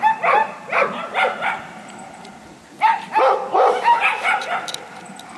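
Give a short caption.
Dog barking repeatedly, in quick runs of short barks separated by brief pauses.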